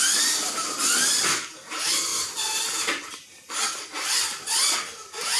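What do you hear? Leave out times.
Kyosho Mini-Z radio-controlled car's small electric motor and gears whining. The pitch rises with each burst of throttle and falls back for the corners, over and over.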